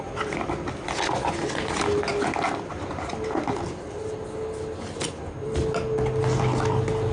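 Cardboard packaging being handled: scattered light taps, scrapes and rustles as a paperboard insert is worked out of a product box, busiest about one to two and a half seconds in.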